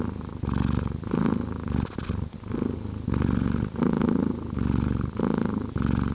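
A domestic cat purring close up, in even cycles of about a second as it breathes in and out.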